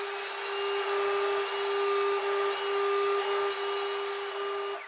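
Lombarte BDX 48 belt and disc sander running, its sanding belt rasping against a block of wood pressed flat on it, with a steady machine hum and a wavering high whine, and a shop vacuum hooked to the dust port running along. The sound dies away about five seconds in.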